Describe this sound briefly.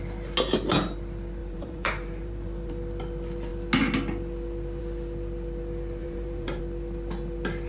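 Metal ladle and spoons clinking against a stainless-steel pot, its lid and ceramic bowls as food is dished out.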